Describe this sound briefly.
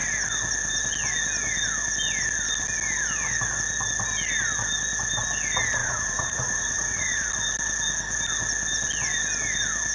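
Night ambience of steady, high-pitched insect trilling, with many short whistled calls that slide down in pitch.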